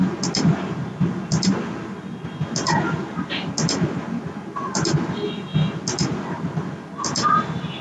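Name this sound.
computer mouse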